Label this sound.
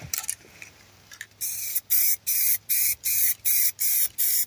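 spray can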